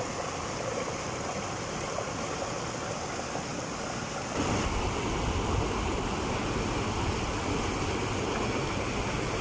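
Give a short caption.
A river flowing over rocks.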